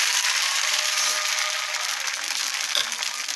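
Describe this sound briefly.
Rice-and-coconut batter sizzling on a hot oiled griddle as it is ladled on and spread into a round appam. The sizzle fades slowly.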